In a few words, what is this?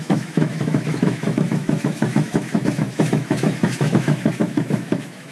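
drum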